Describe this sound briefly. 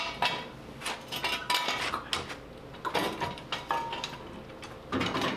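Steel front axle assembly with its reverse-eye leaf spring clanking, clinking and scraping as it is lifted and worked into place under a car frame. Some of the clanks ring briefly.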